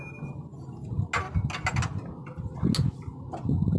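Hand tools clicking and tapping on the metal body of a Bosch inline diesel injection pump clamped in a vise: a few sharp separate clicks, then a denser run of duller knocks near the end.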